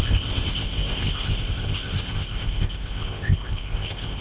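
A freight train of Freightliner Heavy Haul bogie hopper wagons rolling past at close range: a loud, unbroken rumble of wheels on rail with a steady high whine over it.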